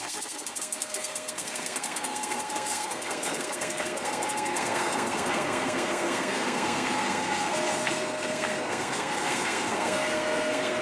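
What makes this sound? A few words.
crossing alarm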